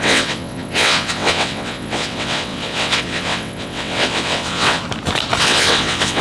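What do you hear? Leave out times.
A plastic snack pouch crinkling while dry seaweed flakes rustle out of it and are scooped with metal tongs onto a bowl of rice.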